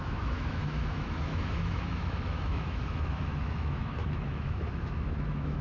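Steady low rumble of distant city traffic, with no single event standing out.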